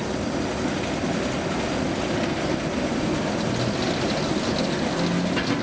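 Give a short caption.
Preserved train moving off, with a steady rumble of coaches and running gear.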